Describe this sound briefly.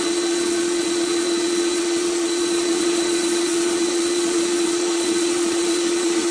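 Abrasive blast cabinet stripping paint and rust from a pressed-steel toy truck tank: a steady hiss from the blast nozzle over a constant hum.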